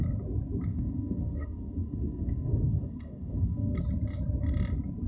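Steady low rumble of a car moving along a smooth road, heard from inside the vehicle: road and wind noise.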